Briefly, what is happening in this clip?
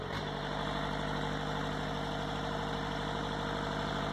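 Yanmar four-cylinder diesel engine idling steadily.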